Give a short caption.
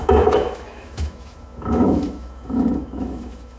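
Cast metal transfer case housing being rocked and knocked apart by hand, its halves stuck on dowel pins: scattered clunks, knocks and scrapes.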